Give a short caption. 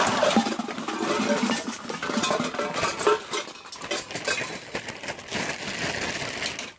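Old brass oil lamp fonts and burners tipped out of a plastic sack, clattering and clinking onto paving slabs.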